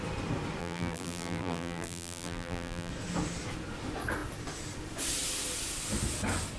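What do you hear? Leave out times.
Tobu 850-series electric train (car MoHa 854-1) coming to a stand at a station.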